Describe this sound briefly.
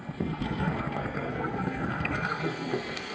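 Underwater sound of scuba regulator breathing.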